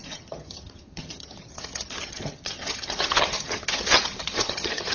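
Small clear plastic bag crinkling as hands open it and pull a diamond-painting tool out. It is sparse for the first couple of seconds, then becomes a dense, steady crackle.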